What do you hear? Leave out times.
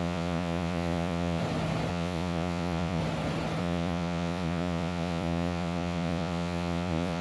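Diesel engine idling steadily, a constant low drone with no change in speed.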